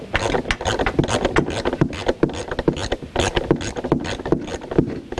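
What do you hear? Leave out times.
Hand ratchet clicking in rapid runs while the bolts holding a hot tub jet pump down are undone.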